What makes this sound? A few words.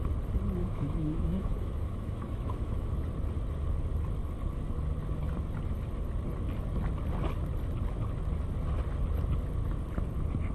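rumble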